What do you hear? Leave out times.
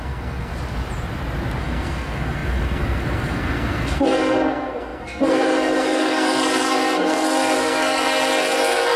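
A CSX diesel freight train approaches and passes, sounding its multi-chime air horn in a series of blasts, mostly long with a couple of shorter ones.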